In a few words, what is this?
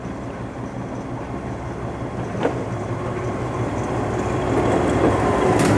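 diesel locomotive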